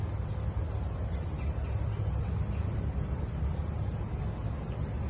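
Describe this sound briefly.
Steady outdoor creekside ambience: a continuous low rumble under a faint high hiss, with a few faint, brief bird calls.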